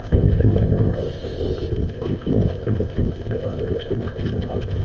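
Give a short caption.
Underwater recording of scuba exhaust bubbles gurgling and rushing.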